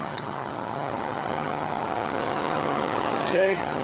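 Steady road traffic noise from a nearby road, with a low steady hum underneath.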